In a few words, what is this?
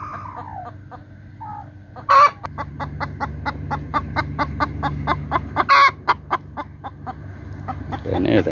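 chicken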